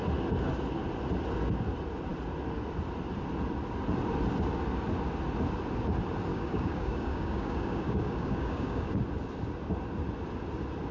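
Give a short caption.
Seoul Subway Line 8 train running through a tunnel, heard from inside the car: a steady low rumble with frequent sharp clicks and rattles from the wheels on the track, and a faint steady high tone.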